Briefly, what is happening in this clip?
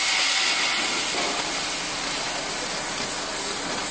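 Oxy-fuel cutting torch burning on steel: a rushing flame.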